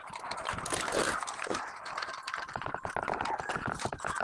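Light clicks and taps of hands handling wires and parts inside the sheet-metal case of a welding machine, with a quick run of clicks from about two and a half seconds in.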